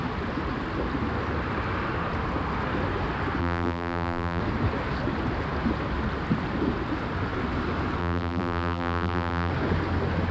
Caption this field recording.
A waterspout fountain (near the bubbly drainage), a cafe with clattering tableware and chatting people at a busy crossroads, traffic, wind shaking ropes on flagpoles, in a distance workers building a stage for a campus festival, some gulls crying. Binaural recording, Zoom F4 recorder, Soundman OKM II Klassik microphones with wind protection